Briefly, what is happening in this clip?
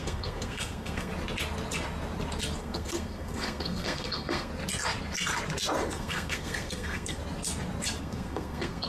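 Close-miked eating sounds: a person chewing and biting into food, with many small irregular crunches and wet mouth clicks.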